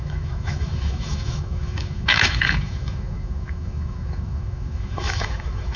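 Camping gear being handled: one loud, sharp click about two seconds in, a softer click right after it, and a brief rustle near the end.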